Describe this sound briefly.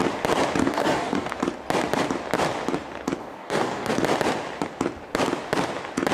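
Two Broekhoff Brocade Bomber 80-shot fireworks cakes firing together.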